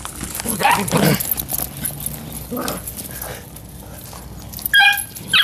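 Pocket beagle puppies giving short, high-pitched cries while they play, with a couple close together about five seconds in.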